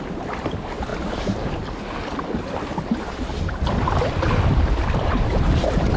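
Wind buffeting the microphone over water dripping and lapping around a sea kayak being paddled, with scattered small splashes; the wind grows louder about three and a half seconds in.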